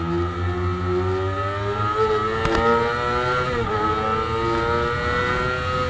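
2009 Kawasaki ZX-6R's inline-four engine under full throttle, heard from on the bike: the pitch climbs steadily, drops briefly as it changes up a gear about three and a half seconds in, then climbs again as the bike keeps accelerating.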